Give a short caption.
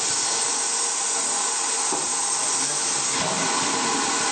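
Steady, loud hiss of steam from the K-class steam locomotive K163, which is in steam, with a few faint clicks now and then.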